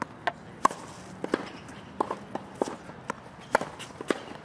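Tennis balls struck by racquets and bouncing on a hard court: a series of sharp pops and knocks at uneven intervals, the loudest a little under a second in.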